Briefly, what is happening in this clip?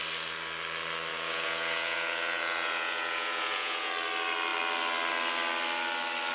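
Paramotor engine and propeller running steadily in flight, its pitch shifting a little as the machine moves overhead.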